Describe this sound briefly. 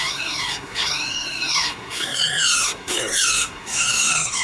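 Wolves calling in a chorus.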